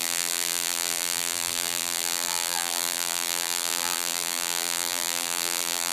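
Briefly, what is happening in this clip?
Waterfall cascading down a rock face into a plunge pool: a steady rushing hiss of falling water.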